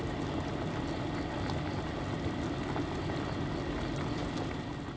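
Massaman curry simmering in a pan: a thick sauce bubbling, with a steady patter of small bubbles popping.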